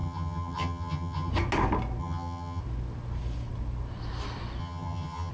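Clicks and one sharp knock about one and a half seconds in, then faint rubbing, as the wound mandrel is handled and taken off the filament winder.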